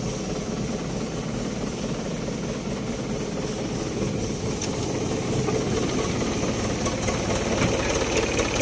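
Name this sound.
backhoe engine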